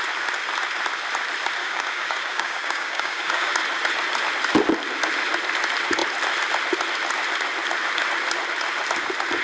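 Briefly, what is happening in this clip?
Audience applauding steadily, a dense patter of many hands clapping.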